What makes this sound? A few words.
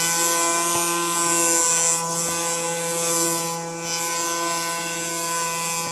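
model airboat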